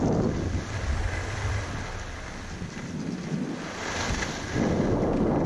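Wind buffeting a GoPro's microphone while skiing downhill, a steady low rumble, with the hiss of skis on groomed snow swelling louder through turns at the start and again from about four and a half seconds in.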